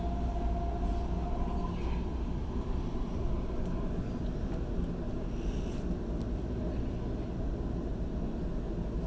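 Waratah A set electric train running along the track, heard from inside the carriage: a steady low rumble of wheels on rail, with a steady whine that drops away about one and a half seconds in and comes back near the end.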